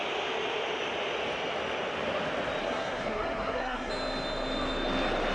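Steady wash of stadium crowd noise, an even roar with no single voice standing out. About three and a half seconds in, a low steady hum joins it.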